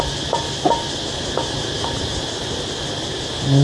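Crickets chirring steadily. Over them come about five light clinks in the first two seconds as a pan and a wooden spatula knock against a ceramic plate while stir-fry is served.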